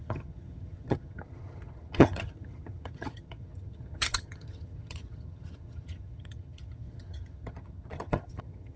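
Scattered clinks and knocks of metal parts and tools being handled on a workbench, the sharpest about a third and halfway through, over a steady low hum.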